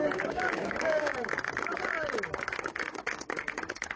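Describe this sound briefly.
A small group of people clapping by hand in two long bursts with a short lull between, men's voices calling out over the clapping.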